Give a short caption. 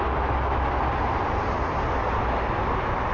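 Steady freeway traffic noise: the continuous tire and engine hum of cars and semi-trucks passing along a multi-lane highway.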